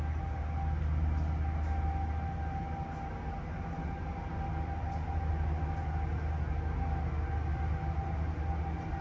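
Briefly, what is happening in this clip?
A car ferry's engines running steadily under way, heard inside the passenger lounge: a deep, even hum with a thin, steady whine above it.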